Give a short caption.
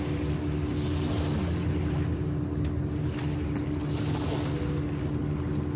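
Motorboat engine running with a steady low drone, with wind noise on the microphone.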